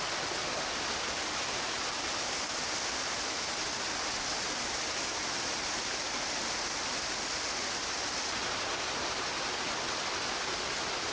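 Steady, unbroken rush of running water, like water pouring into a pool.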